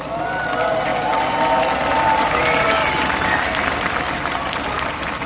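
Large audience applauding, with a few voices calling out over it; the applause eases off toward the end.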